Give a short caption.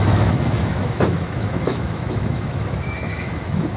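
Heavy diesel machinery running steadily under load, its engine sound strongest in the low range.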